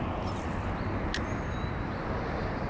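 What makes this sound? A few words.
ambient noise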